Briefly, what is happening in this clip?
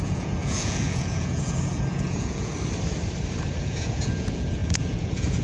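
Freight train boxcars rolling past at close range: a steady low rumble of steel wheels on rail.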